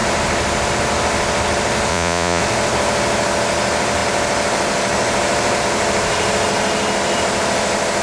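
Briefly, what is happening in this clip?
Automatic car wash machine running.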